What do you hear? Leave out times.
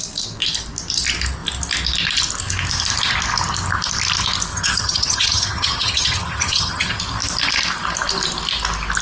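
Batter-coated chicken lollipops deep-frying in hot oil in a kadai.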